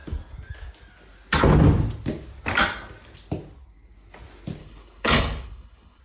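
Doors being shut in a kitchen: a series of knocks with three louder thumps, the loudest about a second in, the others about two and a half and five seconds in.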